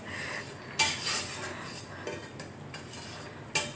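Light clinks of kitchen utensils and dishes: two sharp, short clinks, about a second in and near the end, with a softer one between them.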